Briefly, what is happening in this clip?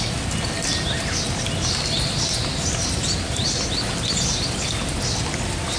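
Light rain falling into a shallow flooded pool, with many small drop ticks on the water, while birds chirp steadily in the background.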